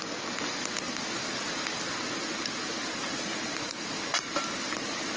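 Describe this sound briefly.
Wood fire crackling in a small steel firebox stove, scattered sharp pops over a steady hiss.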